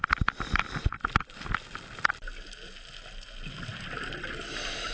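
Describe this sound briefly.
Underwater camera audio: water noise and crackling against the housing, with several hissing bursts of exhaled bubbles from a scuba regulator.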